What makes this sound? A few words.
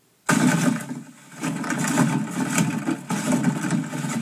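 plastic balls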